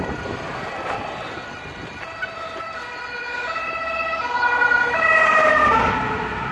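German two-tone emergency siren (Martinshorn) on an emergency doctor's car (NEF), alternating between its two notes. It grows louder as the car approaches, drops in pitch as it passes about five and a half seconds in, then fades away.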